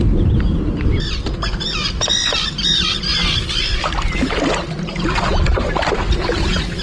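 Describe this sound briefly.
A hooked carp splashing and thrashing at the water surface as it is played in close and drawn into a landing net, with water sloshing around the net.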